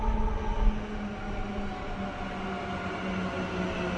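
Melbourne High Capacity Metro Train (electric multiple unit) passing close by: wheels running on the rails with the electric traction motors' whine in several tones that sink slowly in pitch. A low rumble fades out about a second in.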